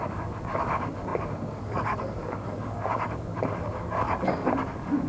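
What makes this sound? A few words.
footsteps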